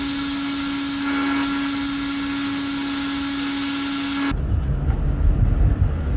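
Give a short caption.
Abrasive blast cabinet blasting a rusty iron knife part.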